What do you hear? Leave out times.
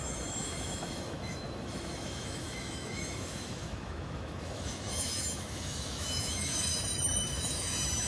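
CSX mixed freight train rolling past: steady rumble of the cars on the rails.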